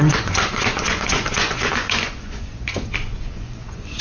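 A deck of tarot cards being shuffled by hand: a quick run of card-flicking clicks for about two seconds, thinning out and stopping near the end.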